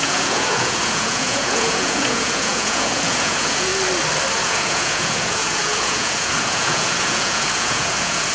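Steady rushing of running water, an even wash with no breaks, with a faint short pitched sound about four seconds in.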